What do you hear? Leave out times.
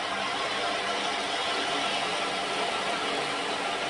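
Ocean drum being tilted so that the beads inside roll across the drumhead in a continuous surf-like wash.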